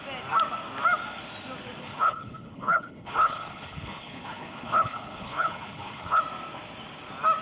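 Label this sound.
goose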